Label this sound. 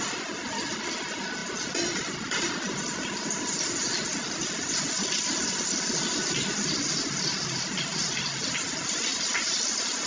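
frying food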